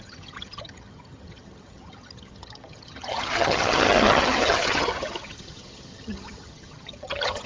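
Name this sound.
swimming splash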